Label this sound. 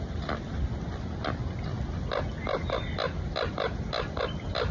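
animal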